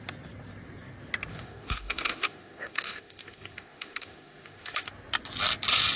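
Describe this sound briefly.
Irregular clicks and taps from a toy ambulance model being handled, its parts clicking against fingers and each other, with a few sharper knocks.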